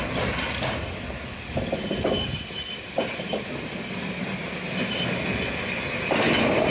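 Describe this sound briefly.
Toyama Chiho Railway DEKI 12021 electric locomotive with two hopper wagons pulling out of a station.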